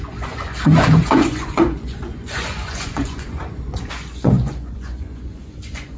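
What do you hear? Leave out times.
Stiff broom scrubbing a wet, soapy floor in repeated swishing strokes, with water sloshing under the bristles.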